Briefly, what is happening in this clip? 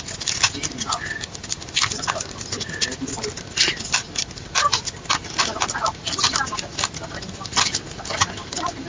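Rolled paper tubes being woven between upright paper stakes: faint, irregular small clicks and crackles of paper.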